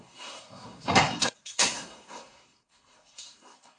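Stainless steel pans being moved and set down on a gas hob's cast-iron pan supports: two loud metal clanks between about one and two seconds in, then lighter clatter.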